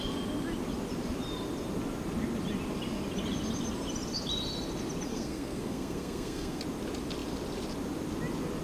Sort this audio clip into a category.
Soundscapes > Nature